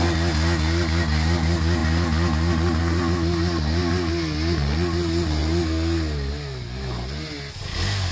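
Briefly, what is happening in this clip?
KTM 390 Adventure's single-cylinder engine revving up and down again and again under load as the bike struggles up a steep, slippery dirt climb, the rear tyre slipping for grip.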